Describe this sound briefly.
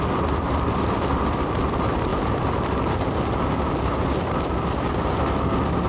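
Motorcycle engine running steadily at an even, unchanging speed while riding, with no revving.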